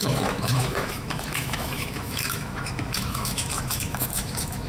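Close-up chewing of crispy fried fast food, a run of short crunches.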